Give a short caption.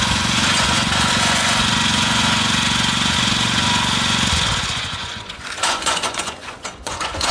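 Honda Komame F200 mini cultivator's small petrol engine running with a fast rattling beat.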